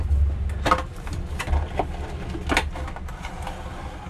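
Cardboard box and plastic packaging tray being handled: a series of short knocks, taps and rustles as the box is turned over and the tray slides out.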